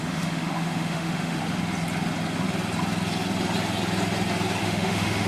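Small utility vehicle's engine running steadily as it drives across a lawn toward the listener, growing slightly louder as it nears.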